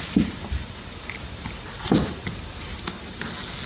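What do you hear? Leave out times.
West Highland White Terrier puppy pouncing on a hardwood floor, its paws and body knocking on the boards.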